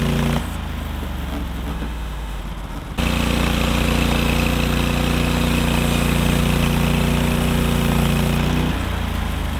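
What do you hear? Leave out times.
Norwood LumberPro HD36 portable bandsaw mill's petrol engine running under load as the band blade cuts through a log. The sound changes abruptly several times.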